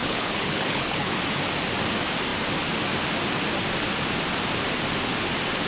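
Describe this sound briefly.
A waterfall's falling water: a steady, even rush.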